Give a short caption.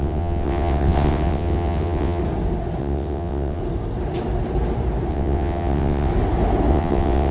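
Inside a SEPTA Market-Frankford Line subway car: the steady, loud rumble and rail noise of the train running.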